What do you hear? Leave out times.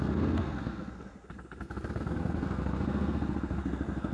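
Harley-Davidson V-twin motorcycle engine running.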